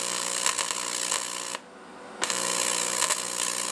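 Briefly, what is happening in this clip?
TIG welding arc on an aluminium gearbox casing.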